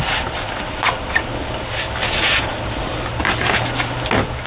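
Handling of fabric and cardboard book covers on a cutting mat: soft rustling and sliding, with a sharp tap about a second in and a louder tap near the end as a cover is set down or knocked against the table.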